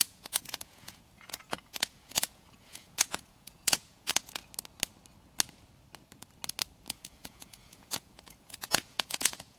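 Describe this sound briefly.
Small campfire of fatwood and split kindling crackling as it catches.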